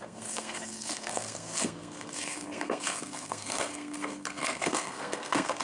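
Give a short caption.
Cardboard toy box and its plastic packaging crinkling and rustling as they are handled and opened, with many irregular crackles and snaps.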